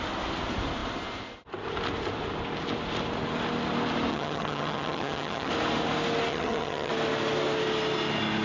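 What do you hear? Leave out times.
Mercruiser 4.3L MPI V6 sterndrive engine of a bowrider running at speed.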